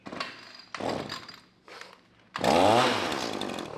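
Pole saw starting up suddenly about two and a half seconds in and cutting into a six-by-six treated timber post, loud and running on.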